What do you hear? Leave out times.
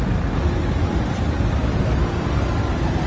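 Road traffic at a city intersection: cars and a motor scooter passing, with a steady hum of engines and tyres.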